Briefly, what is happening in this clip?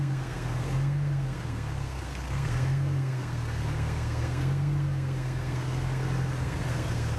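Outrigger boat's engine running under way.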